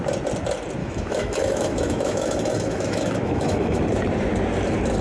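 City street traffic: vehicle engines running steadily, with a sharp click about one and a half seconds in.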